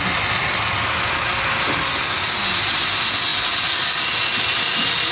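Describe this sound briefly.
Handheld angle grinder working metal on a motorcycle frame.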